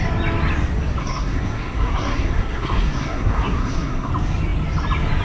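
Birds calling outdoors: a short rattling call of three or four quick notes repeated a little faster than once a second, with fainter high chirps in between.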